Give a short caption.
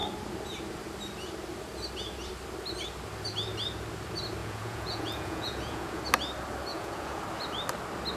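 Small songbirds chirping over and over in short, high notes throughout.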